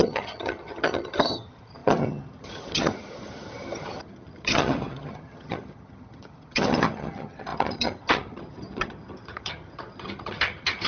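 Ratchet tie-down straps being released from a truck's wheels: a run of sharp metallic clicks and clacks from the steel ratchet buckles and hooks, with the nylon webbing pulled through them in a few brief sweeps.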